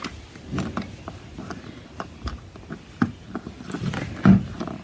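Small plastic LEGO minifigure pieces handled and fitted together: faint scattered clicks and rustles, with one sharp click about four seconds in as a piece is pressed into place.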